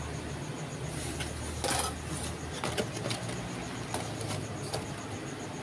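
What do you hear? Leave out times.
Crickets chirping steadily in a rapid pulsing trill.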